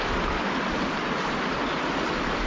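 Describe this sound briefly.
Shallow stream running steadily over rocks in a riffle, with some wind rumble on the microphone.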